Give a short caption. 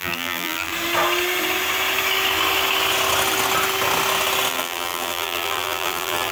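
Electric hand mixer (Anex) whisking eggs in a glass bowl.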